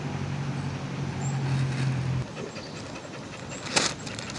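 A steady low hum stops abruptly after about two and a half seconds. Near the end a clear plastic bag crinkles sharply twice as it is handled.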